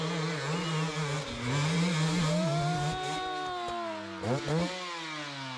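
Enduro dirt bike engine revving as the bike climbs a steep leaf-covered slope, its pitch wavering quickly up and down with the throttle, then a long rise and fall, and a sharp drop and burst of revs about four seconds in.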